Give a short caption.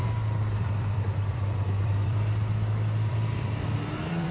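Rotax-engined snowmobile running at speed over lake ice.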